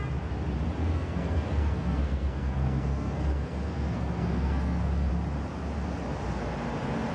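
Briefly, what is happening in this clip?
City traffic on wet roads: a steady wash of engine and tyre noise.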